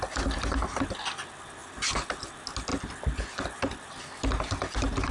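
Typing on a computer keyboard: quick runs of key clicks broken by short pauses, with the densest run near the end.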